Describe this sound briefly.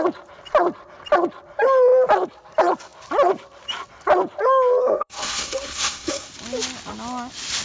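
Footsteps crunching through dry leaves at a steady walking pace.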